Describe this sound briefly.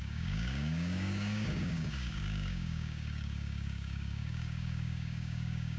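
Porsche 911 Turbo (991.1) twin-turbo flat-six free-revving at standstill through an aftermarket Soul Performance exhaust: a series of short throttle blips, the engine note rising and dropping back each time.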